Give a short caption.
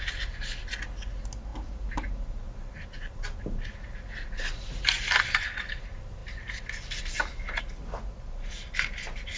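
Handling noise from a Floodlight2 light-bearing holster and an orange trainer pistol being turned over and fitted together.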